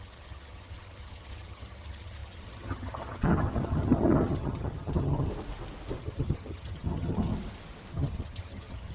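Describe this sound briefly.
Steady rain with rolls of thunder.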